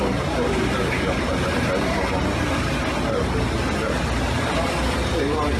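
Indistinct talking in a crowded press scrum, voices blurred together over a steady low background rumble.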